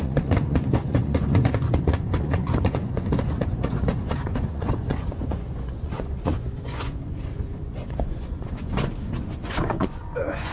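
A metal-framed bed base with zigzag springs being carried and handled: a quick, continuous clatter and rattle of the frame over footsteps.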